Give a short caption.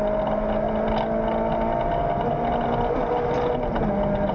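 Peugeot 106 S16 rally car's 1.6-litre 16-valve four-cylinder engine heard from inside the cabin, driven hard, its pitch climbing again and again and dropping back as it is worked through the gears.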